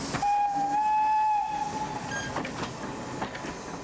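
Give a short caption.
Peckett 0-4-0 saddle tank steam locomotive pulling away with its train.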